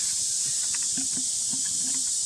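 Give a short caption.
Long-tailed macaques moving and feeding.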